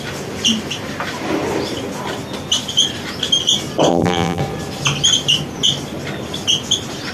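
A marker squeaking in short, high chirps as it writes on a whiteboard, the squeaks coming irregularly with the strokes. About three and a half seconds in there is a single louder knock with a brief ringing after it.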